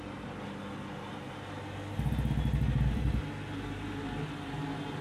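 Washing machine running with a steady motor hum. About one and a half seconds in, a loud low rumbling burst with rapid pulses lasts about a second, with a heavy two-item load that is expected to throw the drum out of balance.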